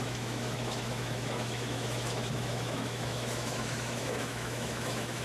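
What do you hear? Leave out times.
ecozy portable countertop dishwasher running a wash: a steady low pump hum with water splashing inside the tub.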